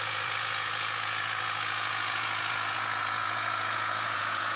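Ford 7810 tractor's diesel engine running steadily at an even pitch while the tractor pushes a load of soil with its front blade.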